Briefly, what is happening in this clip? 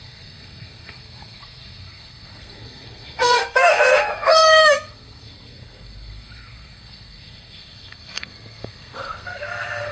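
Rooster crowing.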